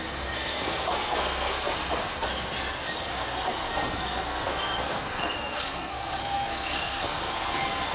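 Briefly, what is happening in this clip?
JR Shikoku 2000 series diesel train pulling into the platform and running past, wheels clacking over the rail joints over the low hum of its diesel engines.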